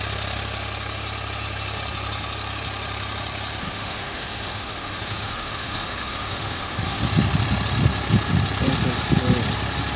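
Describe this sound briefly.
Massey Ferguson 241 DI tractor's three-cylinder diesel engine running steadily under load while it drives a rotavator tilling the soil.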